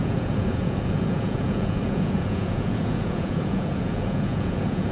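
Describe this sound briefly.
Steady engine and road noise of a van driving on a highway, heard from inside the cabin.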